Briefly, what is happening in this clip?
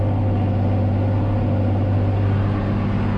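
John Deere 4555 tractor's six-cylinder diesel engine running steadily under load while pulling a disk harrow through corn stalks, heard from inside the cab.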